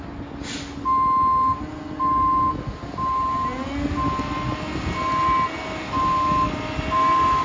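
Concrete mixer truck's reversing alarm beeping about once a second, starting about a second in, over the truck's engine running as it backs up.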